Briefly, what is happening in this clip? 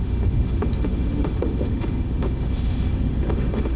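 Steady low rumble of an idling semi-truck heard inside the cab.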